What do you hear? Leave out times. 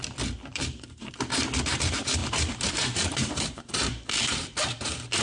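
Small hacksaw cutting through a clear plastic shower-door bottom seal with rapid back-and-forth strokes.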